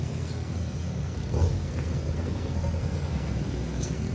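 Steady low mechanical hum and rumble, engine-like, with a single short click about a second in.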